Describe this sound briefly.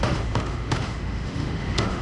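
A meat cleaver chopping roast duck on a cutting board: about a dozen sharp, irregular knocks as the blade cuts through the bird onto the board. Steady market street noise runs underneath.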